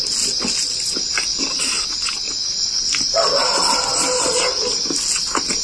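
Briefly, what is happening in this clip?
Close eating sounds: fingers mixing rice on a plate and chewing, many small clicks and rustles. Behind them, a steady high chirring of insects.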